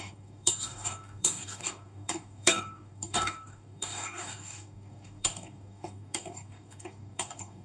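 A utensil stirring the pizza-dough liquid of yeast, sugar, salt, warm water and herbs in a mixing bowl: irregular sharp clinks against the bowl, a few ringing briefly, with a short scrape about four seconds in. The clinks come thickest in the first half and grow sparser after.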